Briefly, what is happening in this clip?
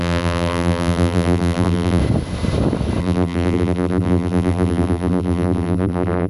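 Jet airliner engines at high power on the runway: a loud, steady roar.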